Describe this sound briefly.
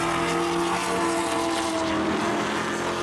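Several stock-car racing engines running together on a short oval, a steady blended sound whose pitch rises and falls slowly as the cars circulate.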